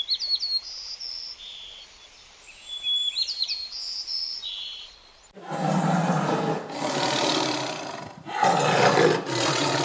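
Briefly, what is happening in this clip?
A run of different animal sounds, one after another: faint bird chirps.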